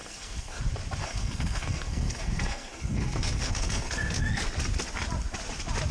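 Mountain bike riding fast down a rough, muddy trail: irregular rattling and knocking over the bumps, with wind buffeting the helmet camera's microphone. A brief squeak sounds about three and a half seconds in.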